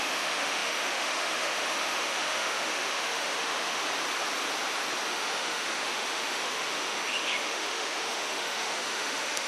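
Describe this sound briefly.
Erawan waterfall's shallow cascades, water rushing steadily over rock.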